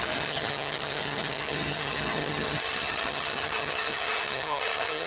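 Shop Vac 16-litre wet/dry vacuum cleaner running, its hose nozzle sucking along a floor edge: a steady rush of air with a constant motor whine.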